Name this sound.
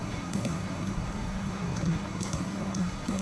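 computer mouse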